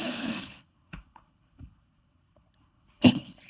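A person's mock snore: one breathy snore lasting just under a second, followed by a few faint clicks and a sudden sharp burst of breath near the end.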